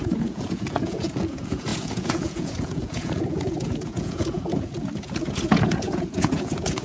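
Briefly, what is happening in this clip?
A flock of tippler pigeons cooing continuously while feeding, with scattered taps and wing flutters.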